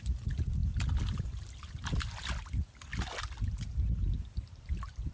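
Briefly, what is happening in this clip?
Hands splashing and sloshing in shallow muddy water while feeling through the mud for fish: a run of irregular small splashes and squelches.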